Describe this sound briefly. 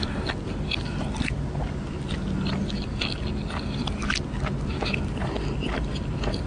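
A man chewing roti canai with fried egg: scattered wet mouth clicks and smacks.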